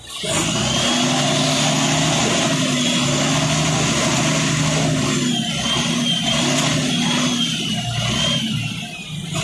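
City bus diesel engine heard from inside the passenger cabin, starting up loudly about half a second in and pulling hard under load, with a high whine rising and falling above it. The engine note drops briefly near the end, then picks up again.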